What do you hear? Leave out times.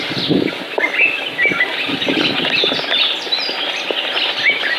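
A chorus of birds chirping and calling, many short rising and falling notes overlapping. Soft footsteps and light knocks come through underneath.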